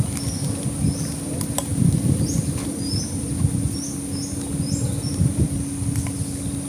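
Night-time insect chorus: a steady high-pitched buzz with short chirps at irregular intervals, about one or two a second, over a low rumbling noise.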